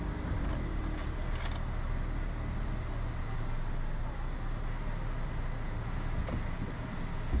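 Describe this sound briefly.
Steady low rumble heard from inside a Citroën Jumper camper van as it rolls slowly across a ferry's enclosed steel car deck, with a few faint clicks along the way.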